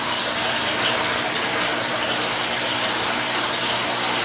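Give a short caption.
Aquarium filter running: a steady rush of water pouring back into the tank, with a low pump hum beneath it.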